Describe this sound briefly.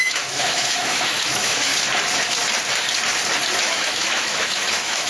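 Toyoda Y-type power looms weaving, a dense continuous mechanical clatter of several looms running at once.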